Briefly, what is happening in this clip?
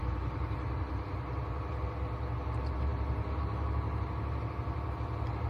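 Steady engine drone and road noise inside the cabin of a vehicle driving on the freeway, holding an even pitch.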